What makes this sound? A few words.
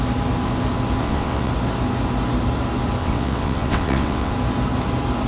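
EDS detector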